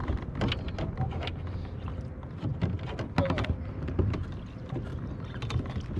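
Water splashing and lapping around a large landing net held in the lake beside a kayak, with scattered small knocks and clicks at irregular moments over a low rumble.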